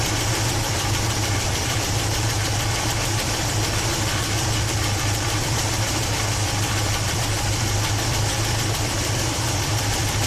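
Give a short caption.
Chevrolet 350 small-block V8 idling steadily at an even speed. The owner is chasing a top-end noise in this engine that he takes for a bad valve, not lifter tick.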